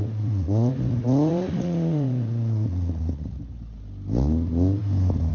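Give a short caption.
Subaru Impreza 2.5i's flat-four engine heard at the tailpipe of its new stainless cat-back exhaust, idling and blipped up in several short revs that fall straight back to idle.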